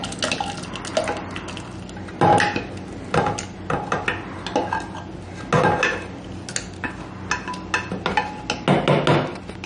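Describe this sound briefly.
A stainless steel saucepan being tipped and scraped out into a stainless steel food jar, its rim clinking and knocking against the jar's rim again and again.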